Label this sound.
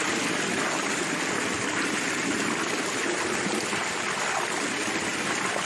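water pipe outflow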